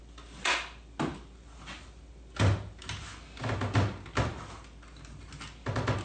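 Hand-lever French fry cutter pressing a potato through its blade grid: a string of hard clunks and clacks from the metal lever and frame, with a heavier thud about two seconds in and a quick cluster of knocks near the end.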